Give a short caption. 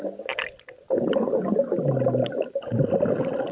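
Muffled underwater sound heard through a submerged camera: water gurgling and sloshing around it in uneven swells, with scattered knocks and a faint steady hum underneath.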